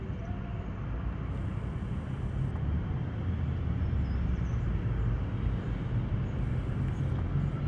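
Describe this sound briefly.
Articulated low-floor trams rolling past amid street traffic.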